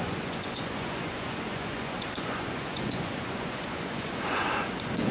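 Computer mouse buttons clicking against near silence: four quick double clicks, about a second or so apart.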